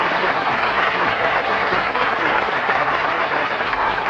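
Live studio audience applauding a character's entrance, a steady wash of clapping that eases slightly near the end.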